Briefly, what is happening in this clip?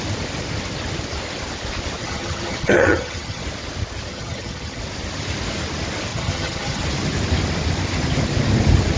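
Heavy rain pouring steadily.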